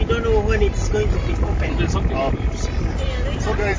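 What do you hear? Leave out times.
Cabin noise of a Toyota safari van driving on a dirt track.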